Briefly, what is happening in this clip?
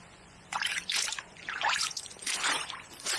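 Water sloshing and trickling at the lake's edge as a caught tench is slipped back in.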